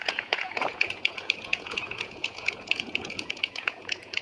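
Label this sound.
clicking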